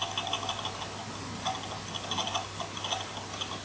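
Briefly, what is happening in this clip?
Cooler Master Seidon 120V liquid cooler running on a bench power supply as its voltage is turned down, giving a faint, fast ticking chatter.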